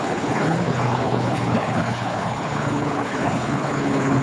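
BMW M235i's turbocharged 3.0-litre inline-six running with its exhaust open from the downpipe back (no mufflers), accelerating up the road toward and past: a loud, raw exhaust note whose pitch climbs in steps and grows louder as the car nears.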